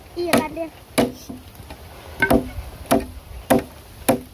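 A machete chopping into a green bamboo stalk: about seven sharp, hard knocks roughly two a second, with a short pause about a second in.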